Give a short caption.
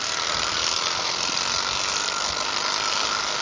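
Playing cards clipped to a bicycle wheel flapping against the spokes as the bike rolls, a steady motor-like buzz that sounds like a dirt bike.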